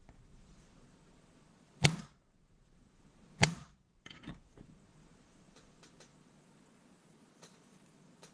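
Two sharp hammer blows, about a second and a half apart, from a small hammer peening rivets on a steel spring balance resting on a steel block, followed by a couple of lighter knocks and a few faint clicks.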